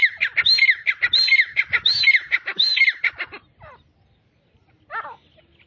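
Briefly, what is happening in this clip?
Female grey francolin (teetar) calling.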